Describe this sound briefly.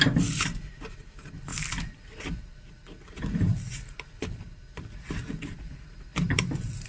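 Cobbler's pincers gripping and levering nails out of a leather shoe sole and heel seat on an iron last.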